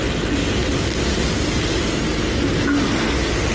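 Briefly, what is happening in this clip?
Minced chicken sizzling in a hot oiled pan with onion and garlic, stirred and pushed with a wooden spatula. A few scrapes and knocks of the spatula on the pan.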